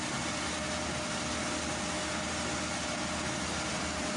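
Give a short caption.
Junjin truck-mounted concrete boom pump running steadily, its diesel engine drone carrying a steady higher whine.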